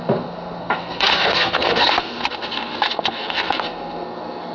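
Close handling noise: irregular rustling and sharp clicks right at the microphone, in two clusters from about a second in to near the end, as the camera and a bottle cap are handled close up.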